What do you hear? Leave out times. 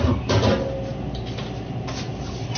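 Metal spoon clicking and scraping on a ceramic plate while eating, in many short, irregular clinks.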